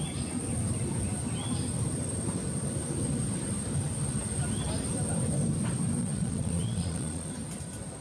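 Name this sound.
rumble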